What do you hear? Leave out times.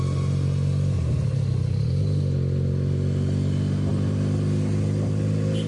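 Benelli 300 parallel-twin motorcycle engine running under way.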